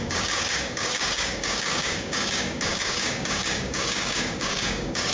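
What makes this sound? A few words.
camera shutter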